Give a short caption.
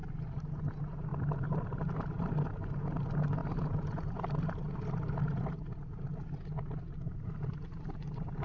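Hundreds of water beads (orbeez) squishing and clicking against each other, a rubber balloon and a glass bowl as hands knead them, played backwards.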